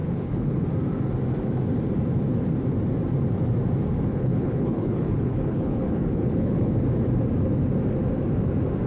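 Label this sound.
car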